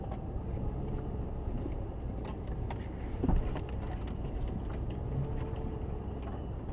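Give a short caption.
Jeep Grand Cherokee crawling over a rocky trail at walking pace, heard from inside the cabin.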